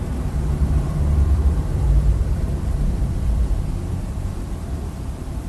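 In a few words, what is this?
drinking straw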